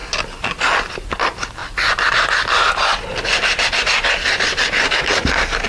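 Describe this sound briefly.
Sandpaper on a sanding block rubbed back and forth in quick strokes along the cut edge of a vacuum-formed high-impact polystyrene canopy, smoothing the edge, with a few brief pauses.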